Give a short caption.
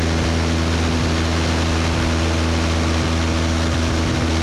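Cessna 172's piston engine and propeller in flight, a steady, unchanging drone with a strong low hum.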